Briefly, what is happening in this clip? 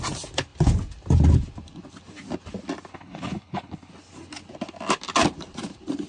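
Cardboard boxes being handled and opened.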